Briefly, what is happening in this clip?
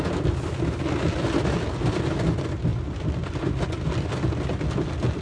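Heavy rain pelting a car's roof and windshield, heard from inside the car: a dense, steady patter of many small drop hits over a low rumble.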